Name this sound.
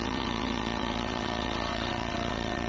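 lawn mower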